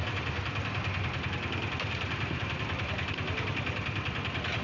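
Steady low hum of an idling engine in street traffic noise, with a few light clicks about one and a half, three and a half and four and a half seconds in.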